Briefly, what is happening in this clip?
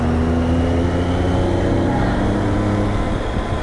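Triumph Tiger 800's three-cylinder engine through an Arrow exhaust, heard from the rider's seat while riding. The revs climb steadily and fall back several times as the rider shifts up, with a rush of wind over it.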